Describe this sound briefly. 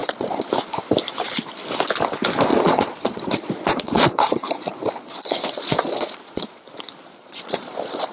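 Footsteps crunching through dry brush and logging slash.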